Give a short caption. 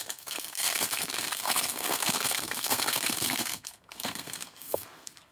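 Packaging of a trading-card hobby box being torn open and crinkled by hand: scattered rustles and tears.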